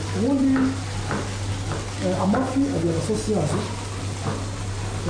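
Fish fillets sizzling in a ridged grill pan over a gas flame: a steady frying hiss.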